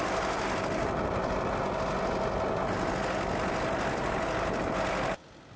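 Ford farm tractor's engine running steadily under load, turning the PTO-driven propeller, heard close up from aboard the floating tractor as a loud, even drone with a steady hum. It cuts off suddenly near the end, leaving a much quieter background.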